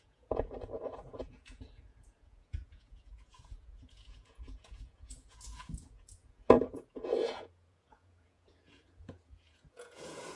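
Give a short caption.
Rubbing and rustling handling noises.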